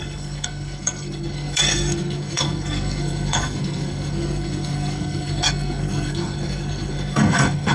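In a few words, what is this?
spoon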